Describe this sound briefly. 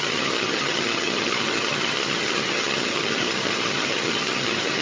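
Stand mixer running steadily, whipping egg-white protein powder and water into a batter that is starting to stiffen.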